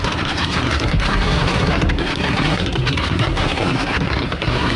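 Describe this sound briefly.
Garbage truck compactor crushing bulky items: a dense, continuous crackling and splintering of breaking material over a low rumble.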